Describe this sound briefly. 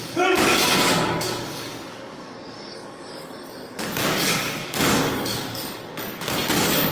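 Boxing gloves punching a heavy bag and a hanging teardrop bag.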